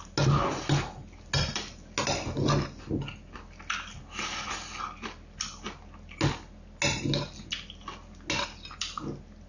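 Metal spoon clinking and scraping against a ceramic bowl as it scoops up rice, with close-up chewing in between. The clicks come unevenly, a dozen or so, with a softer stretch of scraping or chewing about halfway through.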